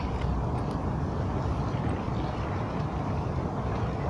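Low, steady wind rumble on the microphone over faint outdoor background noise, with no distinct sound events.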